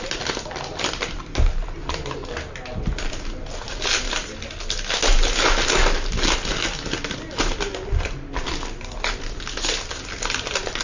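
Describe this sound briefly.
Foil wrappers of 2020 Bowman Draft Jumbo baseball card packs being torn open and crinkled by hand, in repeated bursts of rustling.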